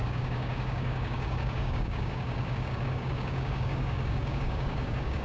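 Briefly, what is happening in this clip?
A vehicle engine running at a steady low drone with road and wind noise, as picked up by a camera mounted on the outside of a vehicle driving behind a ladder fire truck.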